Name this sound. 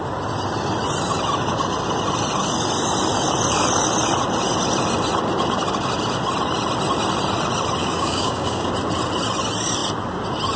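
RC crawler motor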